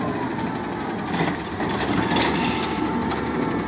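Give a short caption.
Natural-gas automated side-loader garbage truck working: the engine revs with a rising and falling hydraulic whine as the arm lifts and dumps recycling carts, and several sharp bangs come from the carts knocking as they are emptied.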